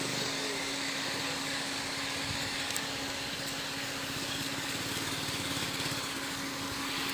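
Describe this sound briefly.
Small motorcycle's engine running at low speed as it is ridden slowly through mud.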